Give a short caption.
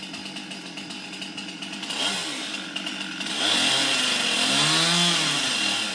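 Petrol chainsaw idling steadily.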